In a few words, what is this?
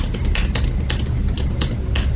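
computer keyboard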